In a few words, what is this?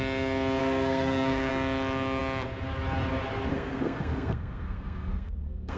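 ship horn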